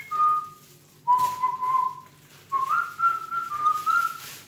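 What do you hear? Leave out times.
A person whistling a tune in short phrases of a few notes each, with brief pauses between the phrases.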